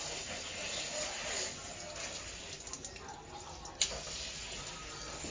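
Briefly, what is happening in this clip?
Water from a garden hose pouring over a dog and splashing onto a tiled floor, a steady hiss.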